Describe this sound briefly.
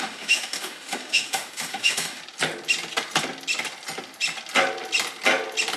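Bicycle drivetrain turned by hand on a repair stand, with a Shimano XTR 12-speed chain running over a SRAM Eagle cassette.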